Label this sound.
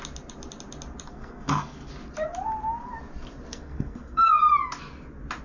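computer keyboard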